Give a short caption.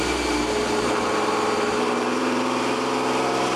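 Single-turbo Nissan 370Z NISMO's 3.7-litre V6 running on a chassis dyno, first at fairly steady revs.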